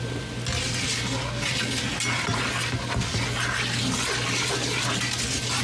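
Honey and cinnamon bubbling at a foaming boil in an enamelled cast-iron skillet, crackling and sizzling while a slotted spatula stirs and scrapes through it. There are a few sharper taps of the spatula against the pan.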